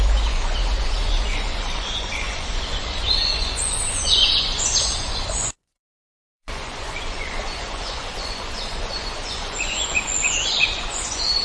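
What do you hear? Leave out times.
Outdoor ambience: many short bird chirps over a steady background hiss.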